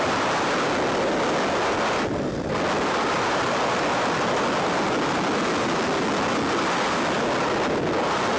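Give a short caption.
Freefall wind rushing loudly and steadily over the camera microphone during a skydive.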